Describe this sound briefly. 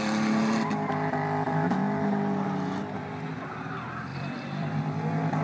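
Drifting cars' engines revving hard, the pitch rising and falling with the throttle, while the tyres skid and squeal through the slides.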